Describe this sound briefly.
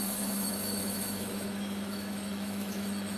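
Warco WMT800 lathe-mill combo switched on, running with a steady low hum and whine from its motor and gearing while turning the outer diameter of a large aluminium billet.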